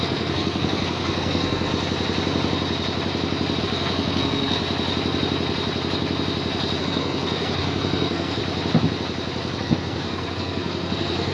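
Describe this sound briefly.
Band sawmill running: its drive engine hums steadily.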